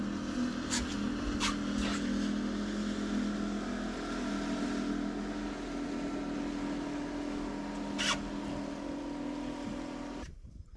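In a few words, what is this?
boat engine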